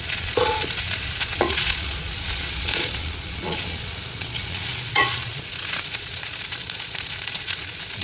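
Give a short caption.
Soy meat frying in an aluminium pot, stirred with a spoon that scrapes and now and then knocks sharply against the pot.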